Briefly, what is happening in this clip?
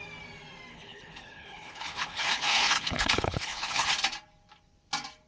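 Washing machine drum spinning down, its motor whine falling steadily in pitch.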